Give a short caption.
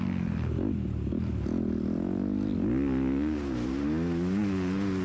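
Honda CRF250R motocross bike engine under racing throttle, its pitch sweeping up and down again and again as the rider opens and closes the throttle and shifts gears, with a few stretches held steadier.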